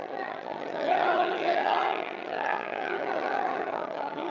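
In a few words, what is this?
voices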